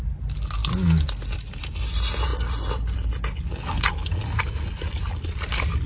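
Close-up biting and chewing of a breaded fried chicken wing, with many short crisp crunches and crackles from the fried coating.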